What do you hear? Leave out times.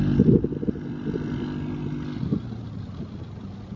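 ATV engine idling.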